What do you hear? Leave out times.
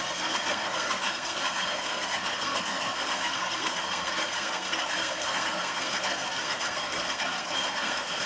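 Spinning bike's flywheel and drivetrain whirring steadily under fast pedalling during a hard interval.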